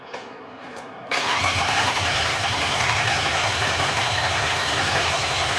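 Swapped-in straight-six engine in a BMW E30 being cranked over on the starter, kicking in suddenly about one and a half seconds in and turning over steadily with an even pulsing beat. It does not catch: the tank is dry and the fuel pump is getting no power.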